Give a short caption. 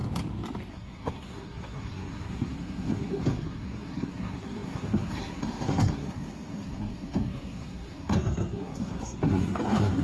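Mercedes-Benz Econic refuse truck with a Terberg Olympus rear-loader body, its diesel engine and hydraulics running as the rear bin lift raises and tips two blue wheelie bins of mixed recycling.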